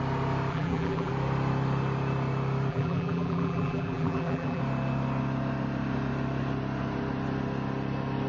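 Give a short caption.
Engine-driven aircraft ground power cart running steadily, a constant droning hum with a fixed pitch.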